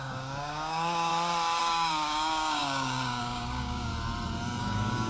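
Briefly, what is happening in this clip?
A motor vehicle engine revving.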